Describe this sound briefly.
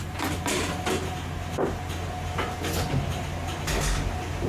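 Scattered clicks and knocks of things being handled.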